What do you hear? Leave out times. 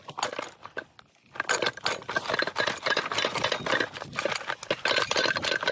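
Heavy steel parts of a LongGong 850 front axle differential clinking, knocking and scraping as they are unbolted and handled during teardown.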